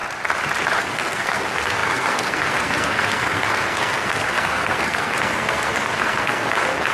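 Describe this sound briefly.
Audience applauding.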